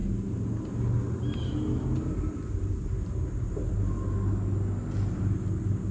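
A steady low rumble with no clear rise or fall.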